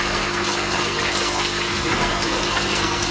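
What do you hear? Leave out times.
Aquarium water trickling and splashing steadily, with a low steady hum underneath.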